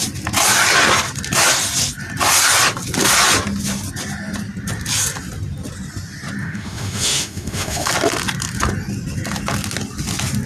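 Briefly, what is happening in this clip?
Hands crushing and crumbling chunks of gritty red dirt, the grains pouring down into a basin of muddy water, giving irregular gritty crunches and rustles.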